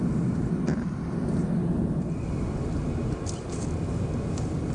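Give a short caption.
Steady low cabin noise of an Airbus A330-200 in flight: engine and airflow noise heard inside the passenger cabin, with a few faint clicks.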